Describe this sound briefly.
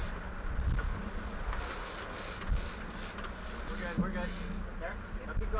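Sportfishing boat's engines running under way, a steady deep rumble under the rush of the wake and wind, with voices calling out a few times.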